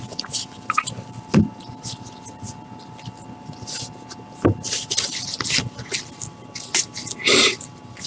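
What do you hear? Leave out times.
Baseball trading cards being shuffled and slid against one another by gloved hands, a run of soft rustles and card-on-card slides.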